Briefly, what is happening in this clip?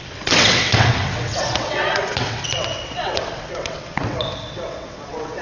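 Volleyballs being hit and dug in a gym.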